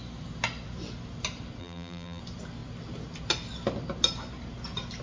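Chopsticks and spoons clicking and clinking against bowls and plates during a meal: a few separate sharp clicks, two of them louder about three and a half and four seconds in, over a steady low background hum.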